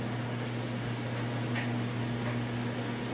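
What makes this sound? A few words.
machine hum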